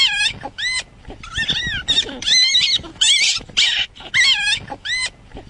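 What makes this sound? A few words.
puppy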